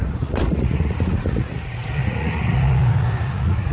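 A pickup truck's door shut with a single sharp thud about half a second in, followed by a steady low rumble.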